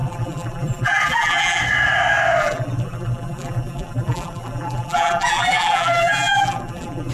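Two long crowing calls from a bird, each about a second and a half and falling in pitch at the end, over a steady low hum.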